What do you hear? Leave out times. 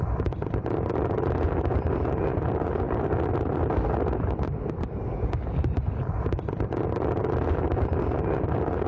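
Fireworks display: a dense, continuous run of bangs and crackling pops from bursting aerial shells.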